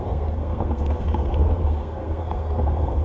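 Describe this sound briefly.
Wind buffeting the microphone of a bicycle-mounted action camera, with steady tyre and road noise as the bike rolls on asphalt.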